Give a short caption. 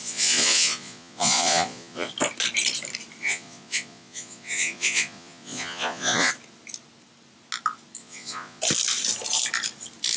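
Cardboard and paper packaging being handled: box parts lifted, slid and set down.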